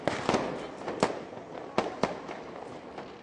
Berlin: Vermessungspunkt Friedelstraße / Maybachufer - Klangvermessung Kreuzkölln ::: 01.01.2011 ::: 00:17
Berlin, Germany, 1 January, ~00:00